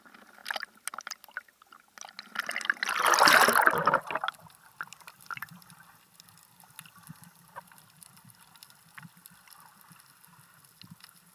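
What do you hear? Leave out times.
Seawater splashing and sloshing against a 360 camera held at the waterline of a bodyboard, the lens dipping partly under the surface.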